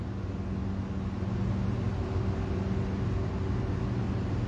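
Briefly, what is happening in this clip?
Steady low mechanical hum, like machinery or an engine running, made of several low tones held without a break.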